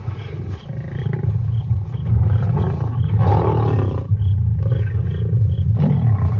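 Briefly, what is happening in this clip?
Lions growling and snarling over a kill: a deep continuous growl.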